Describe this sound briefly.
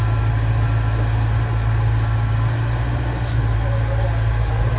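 Compact tracked excavator's diesel engine running steadily with a low hum.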